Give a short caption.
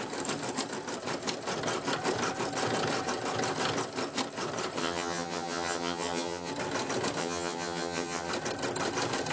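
Brother computerized embroidery machine.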